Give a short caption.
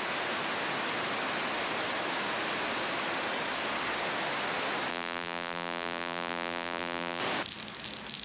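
Heavy rain pouring down as a loud, steady hiss.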